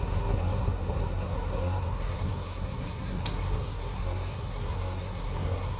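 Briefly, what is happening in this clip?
JCB backhoe loader's diesel engine running steadily as it digs and loads soil, with a tractor's diesel engine idling alongside.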